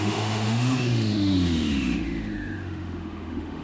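Car engine revving up and back down in the first couple of seconds, with a high whistle falling in pitch, then settling to a steady idle.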